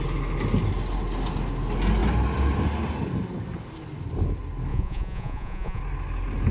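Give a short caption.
Side-loading garbage truck's diesel engine running as its automated hydraulic arm lifts and tips wheelie bins into the hopper, with a steady whine and occasional clunks from the bins and arm.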